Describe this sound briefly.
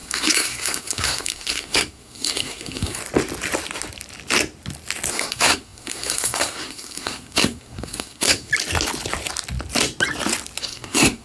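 Hands squeezing and kneading glossy slime full of foam beads: irregular wet crackling and popping, broken by sharper snaps.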